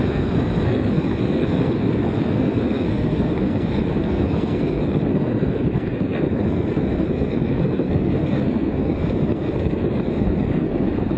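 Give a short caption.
Steady wind rush buffeting the microphone of a camera on a sport motorcycle cruising at road speed, mixed with the bike's engine and tyre noise.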